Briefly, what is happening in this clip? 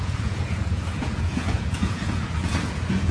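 Slow freight train's covered hopper cars rolling past: a steady low rumble of wheels on rail.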